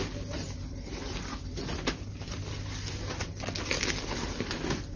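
Secondhand handbags being lifted and shifted on a pile over plastic sheeting: irregular rustling and crinkling of plastic and fabric with scattered soft knocks.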